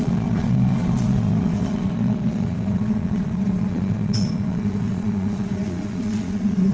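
Riding inside a BKM 321 trolleybus: a steady electric hum of the drive, with running noise under it and a brief high hiss about four seconds in.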